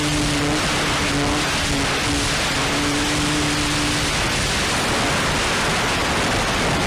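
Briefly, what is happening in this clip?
Loud, overloaded rush of wind and motor noise picked up by a camera mounted on the fuselage of a control-line model airplane in flight.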